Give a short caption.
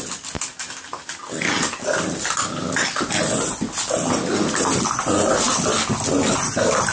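Two 11-week-old puppies play-fighting over a rubber toy, growling in play in irregular bursts, with short scuffling and knocking noises as they wrestle on the floor.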